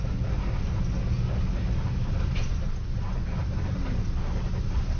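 Mercedes-Benz OH 1526 coach under way: a steady low rumble of engine and road noise.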